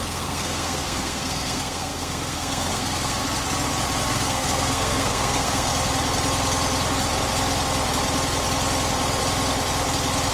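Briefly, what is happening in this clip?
1968 Karmann Ghia's air-cooled flat-four engine revved by hand at the carburettor: two quick blips.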